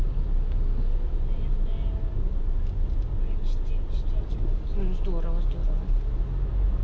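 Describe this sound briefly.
Steady low rumble of road and engine noise heard inside the cabin of a moving car.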